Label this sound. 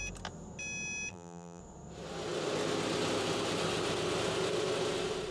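car engine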